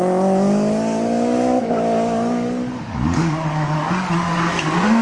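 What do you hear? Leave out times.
Rally cars driven hard through tight bends, engines at high revs with the pitch climbing and dropping over and over on throttle and gear changes.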